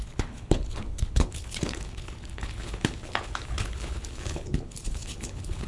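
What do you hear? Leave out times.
Hands crushing and crumbling burnt reformed gym chalk: a dense, gritty crunching and crackling of chunks breaking apart, with many small sharp snaps.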